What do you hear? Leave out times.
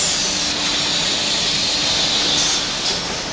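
Automatic cake production line machinery running steadily. It has a low hum, a high whine that comes and goes, and repeated short bursts of hiss.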